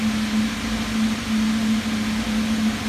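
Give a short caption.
Steady machine hum: a constant low tone over an even hiss, unchanging throughout.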